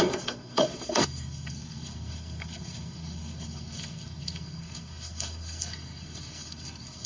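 Three sharp knocks of washer parts being handled, about a second and a half apart at most, then a steady low hum with faint scattered clicks and rubbing as a gloved hand works at the splined drive shaft.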